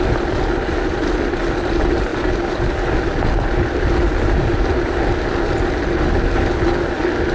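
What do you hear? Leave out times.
Bicycle tyres rolling over cobblestones, with a steady rattling rumble from the wheels and frame and a constant low hum.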